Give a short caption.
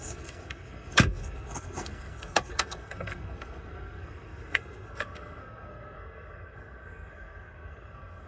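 Sharp mechanical clicks and knocks from the Mercedes-Benz G55 AMG's rear side door being unlatched and swung open by hand.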